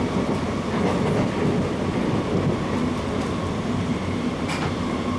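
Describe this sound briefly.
Cabin noise inside a Changchun Alstom Movia R151 metro train running between stations: a steady rumble of wheels on rail with a faint steady whine and occasional clicks.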